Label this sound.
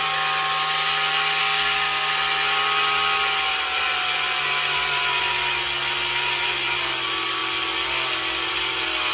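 rotary tool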